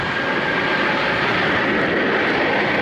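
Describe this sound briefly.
Rolls-Royce Trent 700 turbofans of an Airbus A330-243F freighter at takeoff power during the takeoff roll and rotation.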